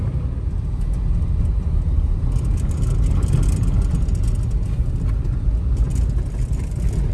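Vehicle driving off-road on an unpaved track, heard from inside the cabin: a steady low engine and road rumble with scattered clicks and rattles.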